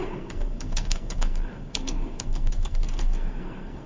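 Typing on a computer keyboard: a quick, uneven run of key clicks that starts about half a second in and lasts about three seconds.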